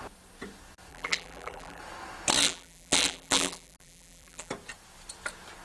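Pneumatic air hammer fired in three short bursts close together, working a Briggs & Stratton 3.5 hp engine's flywheel loose while it is pried up. Light metallic clicks come between the bursts.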